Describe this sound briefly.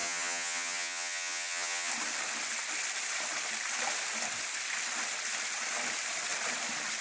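Small tributary waterfall splashing steadily, its thin flow of water falling between icicles onto ice and rock in deep winter.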